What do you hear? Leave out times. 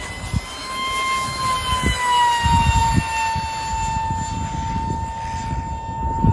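The 40 mm electric ducted fan of a small model jet whines steadily in flight.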